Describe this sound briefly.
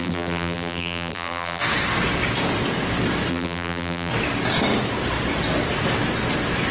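Steady rush of running water, with a few brief knocks.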